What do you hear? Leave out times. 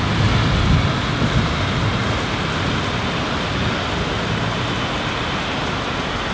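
Heavy thunderstorm rain pouring steadily, an even hiss.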